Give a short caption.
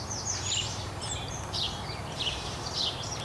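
Several songbirds chirping and singing in quick, overlapping phrases, over a faint steady low hum.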